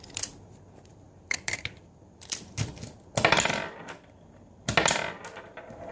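Hard plastic B-Dama marbles clicking and clattering against the Cross Fight B-Daman Break Ball target and stadium. A few scattered single clicks come first, then three longer rattling runs: about halfway, a second later, and near the end.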